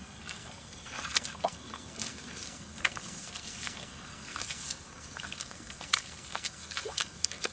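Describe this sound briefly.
Shallow muddy water sloshing and splashing irregularly as hands and feet grope through it for fish, with small trickles and scattered splashes.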